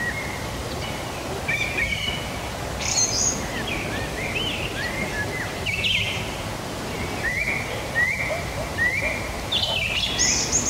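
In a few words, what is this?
songbird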